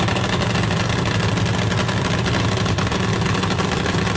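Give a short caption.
Nitro-burning nostalgia funny car engine being started.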